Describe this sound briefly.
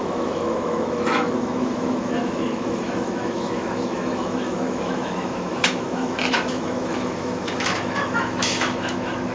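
A steady mechanical hum with several held tones, broken by scattered short knocks and clicks.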